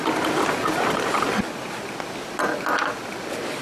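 Hands taking a sock in a metal stocking darner frame out from under the needle of a Singer 15K treadle sewing machine: faint handling sounds, then a few sharp clicks about two and a half to three seconds in.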